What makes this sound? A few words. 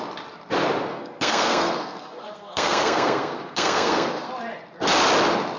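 pistol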